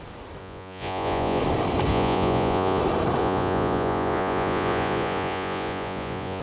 前洲子, 淡水區, New Taipei City - the waves
On the beach, Sound of the waves
Zoom H2n MS+XY
4 January 2017, 15:24